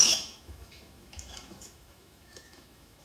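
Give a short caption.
Scattered clicks and clinks of cutlery on plates while eating.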